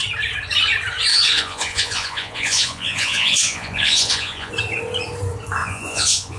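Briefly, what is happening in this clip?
Budgerigars chattering in a steady run of short, sharp chirps and squawks.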